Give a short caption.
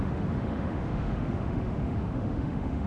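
Steady low rumble of a twin-engine jet airliner's engines as it rolls along a wet runway.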